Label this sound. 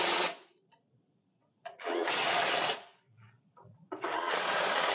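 power tool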